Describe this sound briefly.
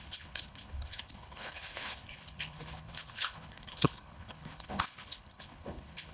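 Close eating sounds of someone gnawing braised meat off the bone: chewing with many small wet clicks and lip smacks throughout.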